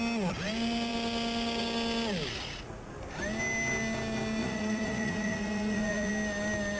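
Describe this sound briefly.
Small geared electric toy motors whining in three runs, each speeding up as it starts and winding down as it stops.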